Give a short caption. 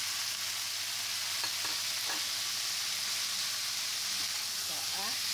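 Beef ribs sizzling in hot oil in a wok with sliced red and green chillies as the meat is tipped in and turned with a spatula.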